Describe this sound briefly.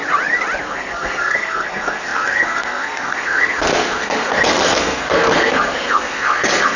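Aerial fireworks bursting.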